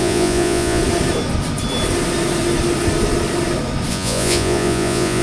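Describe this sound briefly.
Large-format flex banner printer running.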